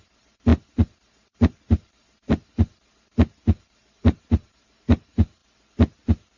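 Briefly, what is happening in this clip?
Human heartbeat heard through a stethoscope: steady, regular lub-dub pairs of low thumps, about 70 beats a minute.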